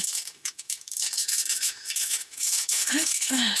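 Crinkle-cut paper shred packing filler rustling and crackling as hands dig through it in a box, in irregular bursts that get louder toward the end.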